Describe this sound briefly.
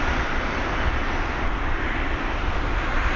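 Airbus Beluga A300-600ST's two General Electric CF6-80C2 turbofan engines running at taxi power as the aircraft moves slowly on the airfield.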